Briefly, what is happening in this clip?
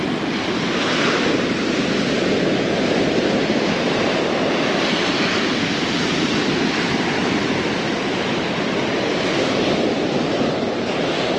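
Ocean surf: a steady rushing wash of waves.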